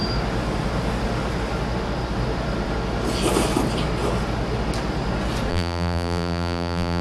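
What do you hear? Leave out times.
A person slurping instant cup noodles with chopsticks.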